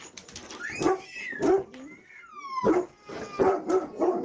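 Bernese Mountain Dog whining and yelping in excitement, impatient to be fed, while its claws clatter on a wooden floor as it bounces about. Near the middle a high whine drops sharply in pitch, followed by a run of quick cries.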